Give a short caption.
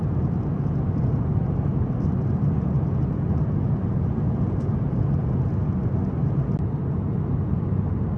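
Steady cabin noise of an Airbus A350-1000 in flight.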